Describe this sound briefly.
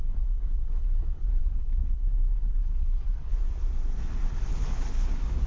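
Heavy wind buffeting on the microphone, a constant deep rumble.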